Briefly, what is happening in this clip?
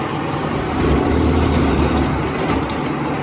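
Vertical slotting machine cutting the tooth gaps of a large steel spur gear.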